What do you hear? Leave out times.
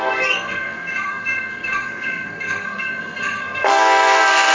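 Sounder commuter train's cab-car horn sounding the grade-crossing signal, long, long, short, long.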